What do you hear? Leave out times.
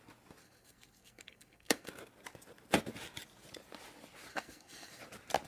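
Small cardboard shipping box being opened and handled by hand: cardboard and packaging tearing and rustling, with scattered sharp clicks and knocks.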